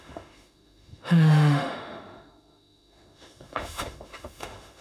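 A man's voiced sigh a little over a second in, then the short rustles and crackles of a paper booklet's pages being flipped.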